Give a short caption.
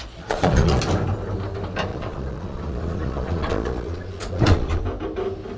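1960 Schindler traction elevator.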